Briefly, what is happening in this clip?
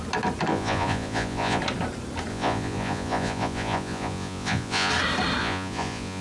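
Small, faint plastic clicks and taps, irregularly spaced, as a computer mouse's plastic shell and inner parts are handled and pressed together.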